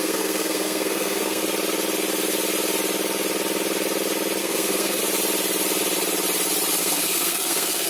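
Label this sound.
table saw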